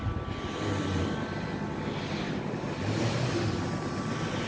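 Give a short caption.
Rhythmic breathing through the nose during pranayama, with one nostril closed by the hand.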